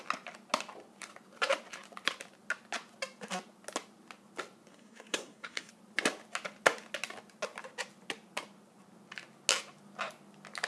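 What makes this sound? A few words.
balloon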